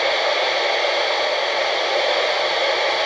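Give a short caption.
Steady FM static hiss from a handheld ham radio transceiver's speaker, tuned to 29.6 MHz with no station transmitting on the channel.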